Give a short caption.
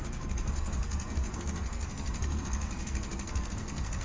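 Vogtlandbahn diesel railcar approaching on the tram-train tracks over a steady low rumble.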